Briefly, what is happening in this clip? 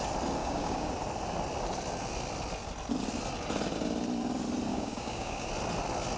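KTM 250 EXC two-stroke enduro motorcycle engine under way at steady throttle.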